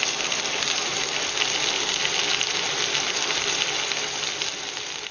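Spruce grouse pieces frying in a cast-iron skillet: a steady, crackling sizzle that eases off near the end.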